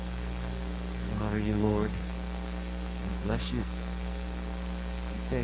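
Steady electrical mains hum, with a couple of short, faint spoken phrases about one and a half and three and a half seconds in.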